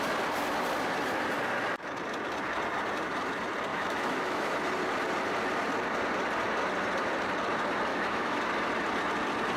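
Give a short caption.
ZSU-57-2 self-propelled anti-aircraft gun driving, heard from on top of the vehicle.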